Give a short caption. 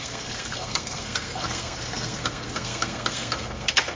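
Pink coolant running and splashing out of a Toyota 2UZ-FE V8 as its water pump is being removed.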